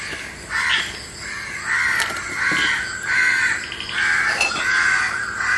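A crow cawing over and over, a harsh call about once a second.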